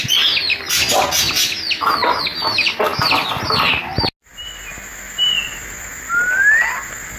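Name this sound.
chick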